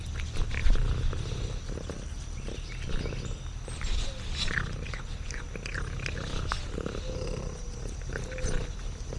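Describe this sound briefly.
Domestic cat purring close to the microphone, a steady low rumble, with louder bumps and rustles now and then.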